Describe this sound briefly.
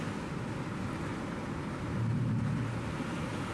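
Surf washing steadily, with a boat's outboard motors pushing out through the breakers and swelling up in four surges of revs.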